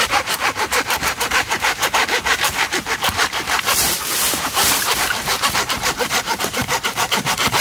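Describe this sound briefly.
Folding hand saw cutting through a dead, dry log, with fast, steady back-and-forth strokes of the blade rasping through the wood.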